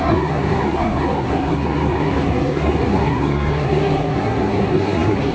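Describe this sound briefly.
Heavy engines of asphalt road-paving machinery running steadily, a loud continuous engine hum whose tone shifts a couple of times.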